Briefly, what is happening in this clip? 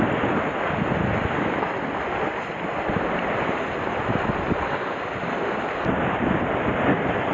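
Sea surf washing and splashing among the concrete tetrapods of a breakwater, with wind buffeting the microphone.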